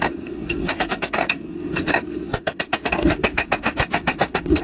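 Blacksmith's hand hammer striking a red-hot steel bar on an anvil in a quick run of sharp metallic blows, coming faster about halfway through. The blows are squaring the bar back up as it is forged down.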